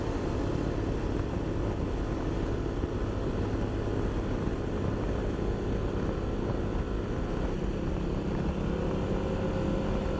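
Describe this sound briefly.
Motor scooter engine running steadily at cruising speed, its pitch drifting slightly as the speed changes, under heavy wind rush on the microphone.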